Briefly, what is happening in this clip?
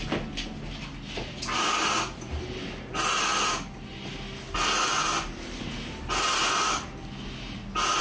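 A man blowing up a large latex balloon by mouth.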